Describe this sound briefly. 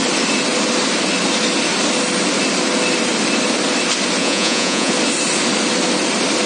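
Starch mogul jelly candy production line running: a loud, steady machinery noise with a faint steady hum through it.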